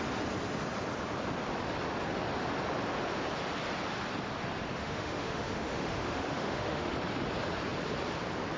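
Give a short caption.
Sea surf breaking on a sandy beach, a steady rush of waves, with wind on the microphone.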